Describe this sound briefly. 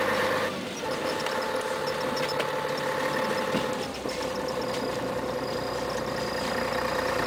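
Cabin sound of a 1994 Scania CN113CLL city bus. The diesel engine pulls with its note stepping up and down a couple of times.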